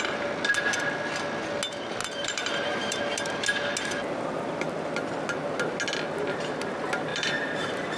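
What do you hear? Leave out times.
Blacksmiths' hammers striking hot steel on anvils while forging tongs.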